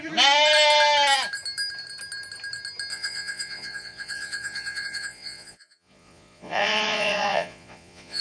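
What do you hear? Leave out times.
Sheep bleating.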